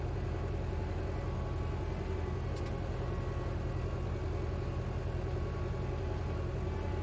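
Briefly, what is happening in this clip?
Zetor 4011 tractor's four-cylinder diesel engine running steadily at an even speed, a low drone that holds its level throughout.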